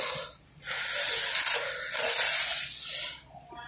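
Handling noise: hissy scraping and rustling as a chainsaw is gripped by its handle and shifted about on cardboard, in a few uneven stretches.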